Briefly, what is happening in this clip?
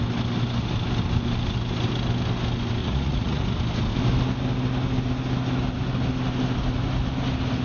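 Vintage John Deere 630 combine running while it harvests wheat: a steady engine drone with the noise of the working machinery, its pitch shifting slightly a few times.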